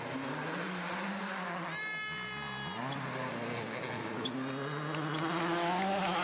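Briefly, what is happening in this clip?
Ford Fiesta WRC rally car's turbocharged 1.6-litre four-cylinder engine working hard through a gravel hairpin. The revs fall and rise sharply as it brakes, shifts gear and accelerates.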